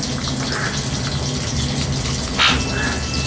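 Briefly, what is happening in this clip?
Crows cawing repeatedly in short calls over a steady low hum.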